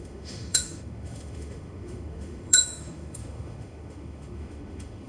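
Two sharp clinks about two seconds apart, each with a short ringing tone, of a spoon tapping a stainless steel plate as spice powders are put on it.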